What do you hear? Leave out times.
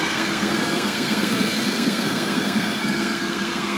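Electric food processor motor running steadily, its blade churning tomatoes, onion, jalapeño and cilantro into salsa in the final blend.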